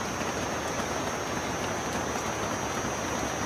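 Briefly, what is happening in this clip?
Steady rain falling, an even hiss with scattered drop ticks.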